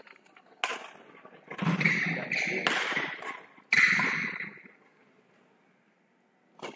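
Badminton rally: several sharp racket hits on the shuttlecock, roughly a second apart, mixed with players' footwork on the court.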